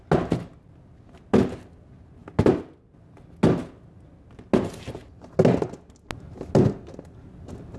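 Dull thuds of a taped cardboard parcel handled and knocked down on a cutting mat: about eight hits, roughly one a second, the first two close together.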